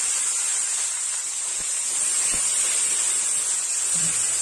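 Khesari greens and dal sizzling in hot mustard oil in a steel kadai as they are stirred with a metal spatula: a steady frying hiss with a couple of light spatula clicks.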